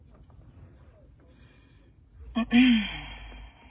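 A woman's loud, breathy sigh, voiced and falling in pitch, about two and a half seconds in, dying away over about a second.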